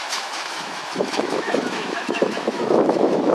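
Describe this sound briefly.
Hoofbeats of a ridden Thoroughbred cantering on the soft sand footing of a riding arena.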